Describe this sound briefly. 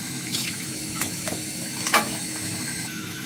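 A tap running into a bathroom sink in a steady stream, with a few light knocks.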